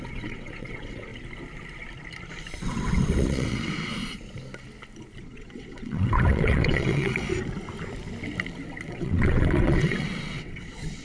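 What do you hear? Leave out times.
Scuba regulator breathing underwater.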